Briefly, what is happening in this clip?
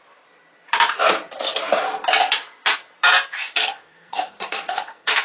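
Glass jars, metal tea tins and scissors being picked up and set down on a kitchen countertop.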